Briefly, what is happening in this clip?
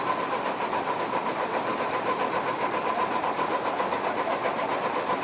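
Heavy truck engines running steadily.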